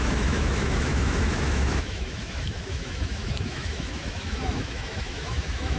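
Steady outdoor hiss over a low rumble, which cuts off suddenly about one and a half seconds in, leaving a quieter low rumble.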